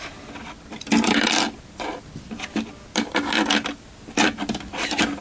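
Plastic LEGO minifigures and pieces clattering and clicking as they are moved off a table: a loud clatter about a second in, then a few scattered clicks.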